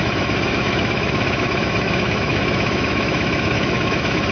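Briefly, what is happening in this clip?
A large engine running steadily at an even speed, a continuous mechanical drone with several held tones.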